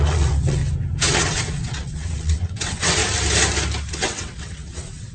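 Plastic wrapping of sanitary pad packages rustling and crinkling in irregular stretches as the pads are handled and pushed into a container, getting quieter toward the end.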